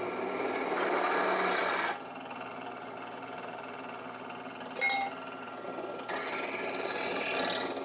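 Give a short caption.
Bench drill press motor running with a steady hum while drilling a hole in a metal tube.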